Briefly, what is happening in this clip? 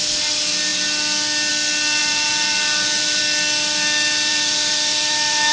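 Doosan DVF 6500 five-axis machining centre cutting metal with a ball end mill, its spindle giving a steady whine over a constant hiss of coolant spray.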